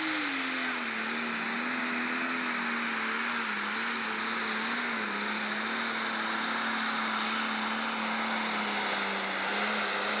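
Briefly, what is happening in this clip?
Turbocharged diesel engine of a Pro Stock pulling tractor at full throttle, hauling the weight-transfer sled. The pitch climbs briefly and falls back.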